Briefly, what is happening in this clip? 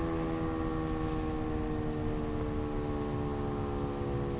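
E57 motor siren sounding the fire-alarm signal, heard fairly faint: a chord of tones that slides slowly and steadily lower in pitch as the rotor runs down, fading a little.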